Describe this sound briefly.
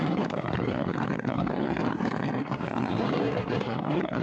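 Wind rushing and buffeting across the microphone of a camera on a moving bicycle. It is steady.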